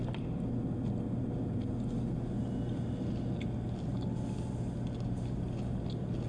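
A person eating pork belly with chopsticks off a metal tray: faint chewing and a few sharp clicks of chopsticks and utensils against metal, over a steady low hum.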